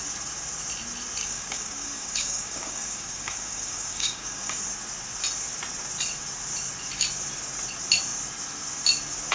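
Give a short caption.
Irregular light clicks and taps of M&M pretzel candies being picked off a ceramic plate and set down one by one on a tabletop, over a steady high hiss.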